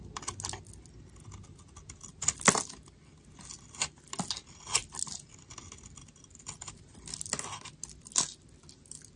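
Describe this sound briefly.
Snap-off utility knife blade carving a crumbly charcoal bar soap: irregular scraping, crunching and crackling as chunks break away. A few sharper clicks stand out.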